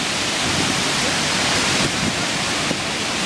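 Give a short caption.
Lower Falls of the Yellowstone River, a large waterfall, pouring over its brink: a loud, steady rushing hiss of falling water.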